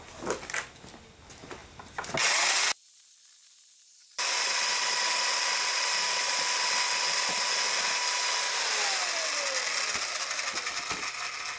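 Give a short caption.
Electric drill with a paddle mixer stirring liquid dye into the precast modifier in a plastic bucket. It runs at a steady whine.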